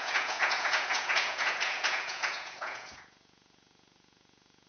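Audience applauding, the clapping dying away about three seconds in, leaving faint room tone.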